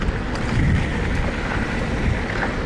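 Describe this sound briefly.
Mountain bike ridden down a dirt singletrack: steady tyre rumble on the dirt and wind buffeting the microphone, with a few sharp knocks and rattles from the bike over bumps.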